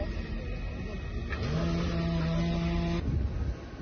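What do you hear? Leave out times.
Field sound of vehicle engines with people's voices.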